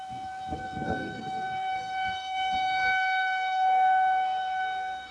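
Outdoor tornado warning siren sounding one steady wail, swelling louder for a moment a little past the middle: the alert for a tornado warning in effect.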